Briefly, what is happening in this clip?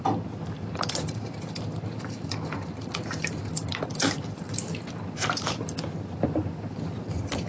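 Hands crushing and crumbling dyed chalk into powder: soft dusty crunching with many scattered sharp crackles and snaps.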